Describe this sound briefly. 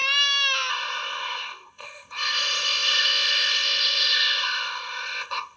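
A toddler crying loudly: three long, high-pitched wails with short catches of breath between them.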